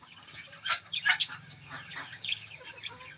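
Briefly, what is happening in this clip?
Chickens clucking.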